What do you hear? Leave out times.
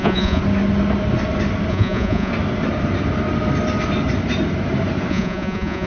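Cabin noise of a 2019 Proterra Catalyst BE35 battery-electric bus under way: steady road rumble with frequent rattles and clicks, and a faint steady whine.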